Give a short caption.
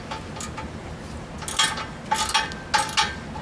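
Hand ratchet wrench working a bolt under a truck.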